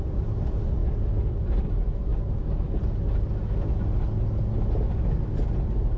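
Car driving along a road, heard from inside the cabin: a steady rumble of engine and tyre noise.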